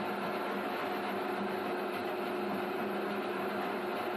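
Motor-driven coffee cherry pulping machine running with a steady hum.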